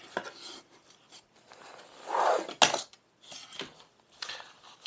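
Cardboard product box being opened and a padded pouch lifted out: scattered light clicks and taps of cardboard flaps and packaging, with a brief scraping rustle and a sharp snap a little over two seconds in.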